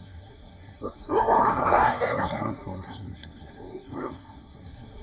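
African wild dogs and baboons fighting: a dense burst of animal calls about a second in, lasting around two seconds, then a single shorter call near the four-second mark.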